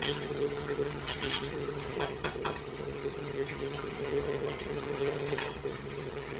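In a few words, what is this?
pot stirring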